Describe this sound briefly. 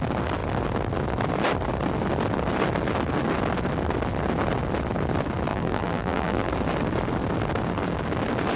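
Skydiving freefall wind rushing over a head-mounted camera's microphone, a steady rush of noise.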